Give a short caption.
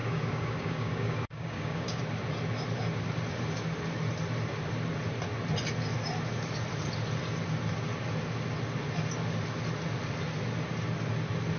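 Egg and carrot omelette frying in hot oil in a nonstick pan: a steady sizzle with a low hum underneath.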